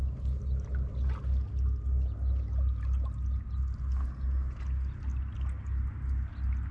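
Canoe under way on calm water: a low rumble fluttering about four times a second at the bow-mounted microphone, with small scattered drips and ticks of water from the paddling.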